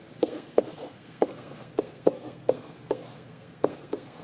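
A stylus writing on a tablet's surface: about a dozen short, light taps and strokes at an uneven pace, two to three a second, as numbers and an arrow are written by hand.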